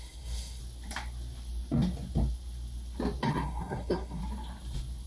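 Several light knocks and clunks of kitchen containers being picked up and set down on a countertop, the loudest about one and a half seconds in and again about three seconds in, over a steady low hum.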